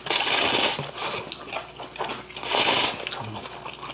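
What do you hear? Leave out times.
Ramen noodles being slurped, a series of long noisy sucking slurps coming in clusters, with quieter chewing between.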